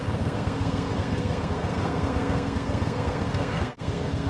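An engine running steadily: a constant hum over a low, uneven rumble.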